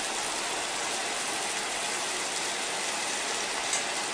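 Lamb chops sizzling in hot olive oil in a cast iron skillet, a steady even hiss, with a faint click about four seconds in.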